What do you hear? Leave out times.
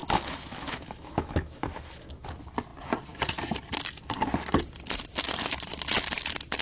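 Foil trading-card pack wrapper crinkling and tearing as it is opened by hand.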